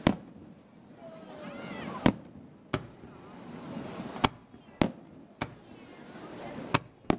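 Aerial fireworks shells bursting overhead: about ten sharp bangs at uneven intervals, some coming in quick pairs.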